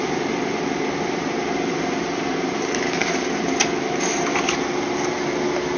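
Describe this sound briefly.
Steady background hum, like a running fan, throughout. Over it.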